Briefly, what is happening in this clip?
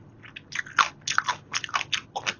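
Close-miked chewing of tuna sashimi: a dense run of wet mouth clicks and smacks.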